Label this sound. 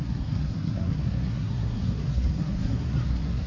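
vehicle engine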